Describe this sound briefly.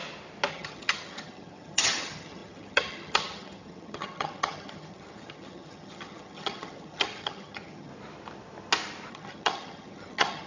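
Irregular small clicks and taps of a screwdriver working the screws and plastic underside of an HP Pavilion dv6000 laptop.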